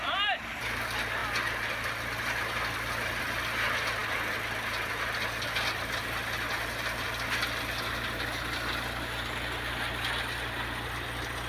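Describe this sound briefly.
Groundnut thresher running under load as groundnut plants are fed through it.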